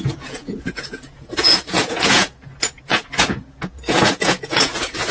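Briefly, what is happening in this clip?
Metal coins clinking and sliding against one another and on a tabletop as they are picked through by hand, with pieces of the broken coin bank's shell clattering among them.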